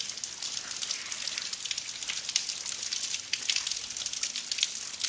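Water dripping and splashing in a flooded tunnel: a dense, irregular patter of small drops.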